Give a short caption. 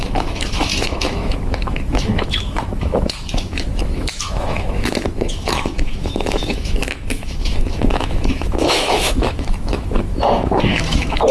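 A person eating a crunchy fried snack by hand from a steel plate: irregular crunching and chewing, with small crackles, all the way through.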